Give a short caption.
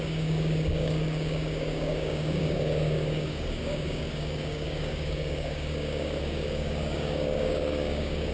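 Steady low hum of a running engine, with a few faint knocks.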